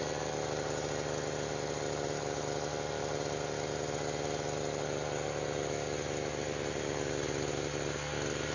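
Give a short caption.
Petrol brushcutter, fitted with a replacement cutting-blade disc, running steadily at an even pitch.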